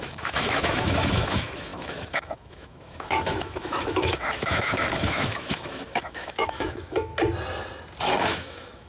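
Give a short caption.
A man breathing hard and gasping while he hand-cranks a Lister stationary diesel engine, with metal clanks from the starting handle on the crankshaft; the engine does not fire.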